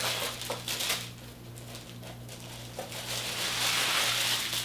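Packaging being handled and unwrapped by hand: light clicks and crinkling, then a longer rustle about four seconds in.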